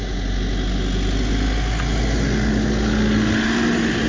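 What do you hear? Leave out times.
New Holland B95 backhoe loader's diesel engine running as the machine works, its pitch climbing, dipping and rising again several times as the engine revs up and down.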